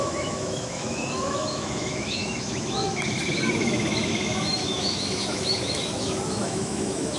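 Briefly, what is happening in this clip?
Outdoor ambience of distant voices and scattered bird chirps over a steady high insect hum.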